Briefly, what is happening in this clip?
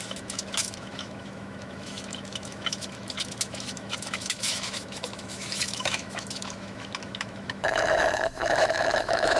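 Close-up chewing and mouth sounds of someone eating a burger.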